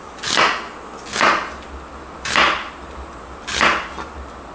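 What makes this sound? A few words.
knife chopping, frying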